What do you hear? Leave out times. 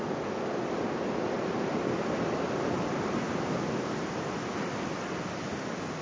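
Sea surf washing on a pebble beach.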